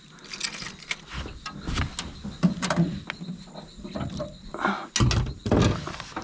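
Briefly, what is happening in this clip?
Scattered knocks and thumps on a fishing boat as a lively peacock bass is handled.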